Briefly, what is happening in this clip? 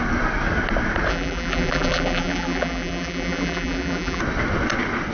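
Vekoma inverted roller coaster train running along its track, heard from on board.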